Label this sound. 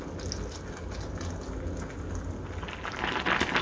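boiling food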